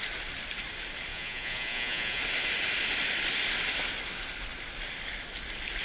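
Shallow surf washing and foaming over rocks at the water's edge, a steady hissing wash that swells to a peak about halfway through, then eases.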